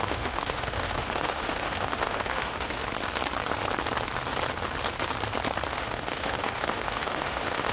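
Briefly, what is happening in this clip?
Steady rain falling, a continuous hiss made up of many fine drop ticks.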